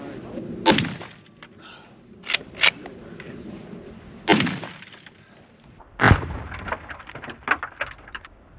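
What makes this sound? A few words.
rifle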